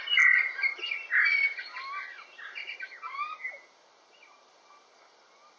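Songbirds chirping and singing: a busy run of short chirps, whistled slides and trills that dies away about three and a half seconds in, leaving near silence.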